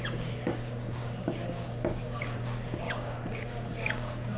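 Clicks and short squeaks of a new Sharpie marker being handled in the fingers. There are about six sharp clicks, roughly one a second, with brief squeaks between them.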